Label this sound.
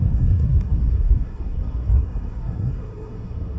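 fishing reel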